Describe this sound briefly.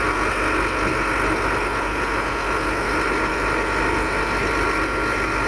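Heavy earthmoving machinery's diesel engine running steadily, with a constant high whine over the engine noise.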